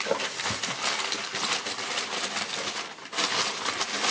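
White plastic packaging bag crinkling and rustling as it is handled and pulled open, a dense crackle with a short lull about three seconds in.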